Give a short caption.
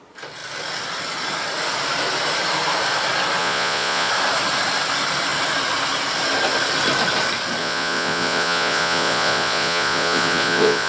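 Electric motor of a 00 gauge model steam locomotive running with a steady whir and high whine as it hauls coaches round the track.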